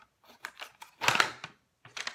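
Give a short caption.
Close handling noises from paper and packaging on a desk, coming in irregular bursts.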